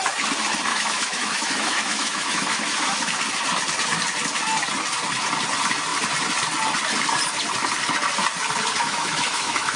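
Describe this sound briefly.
A steady stream of water pouring from a hose and splashing into a large stainless steel basin full of water.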